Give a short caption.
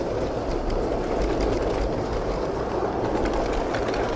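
Miniature ridable train rolling along its track: a steady rumble of small wheels on the rails with scattered light clicks.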